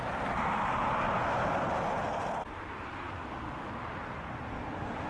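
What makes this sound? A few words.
airplane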